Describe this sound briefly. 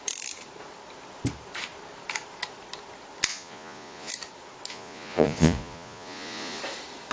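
Screws on the front plate of a Biax scraper's metal housing being tightened with a small hand driver: irregular metallic clicks and clinks.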